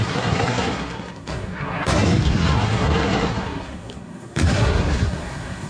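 Artillery fire: four heavy blasts of shells bursting, about two seconds apart, each hitting suddenly and fading into a rumble.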